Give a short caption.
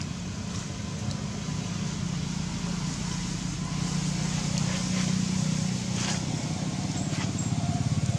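Steady low rumble of a motor engine running nearby, like an idling motorcycle.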